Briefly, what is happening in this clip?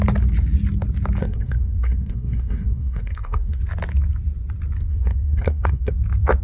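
Wet, thick lather of Pears soap squeezed and kneaded in the hands, the foam squishing and crackling in many small, irregular crackles.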